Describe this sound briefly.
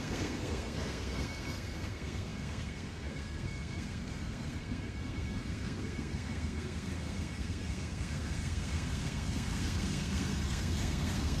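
Freight train cars, tank cars and covered hoppers, rolling past: a steady rumble of steel wheels on rail with clickety-clack over the joints and a faint high steady ring.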